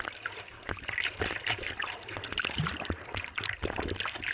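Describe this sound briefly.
Seawater lapping and splashing against a waterline action camera as a surfer paddles, with many small splashes.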